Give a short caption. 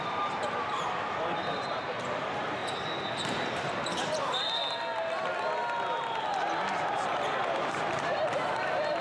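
Din of a busy indoor volleyball hall: many overlapping voices of players and spectators, with volleyballs being struck and bouncing on the court now and then. Short high-pitched tones sound several times.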